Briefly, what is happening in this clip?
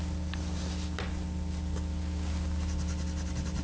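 Oil pastel stick scratching and rubbing on paper, with a few sharp ticks, over a steady low electrical hum.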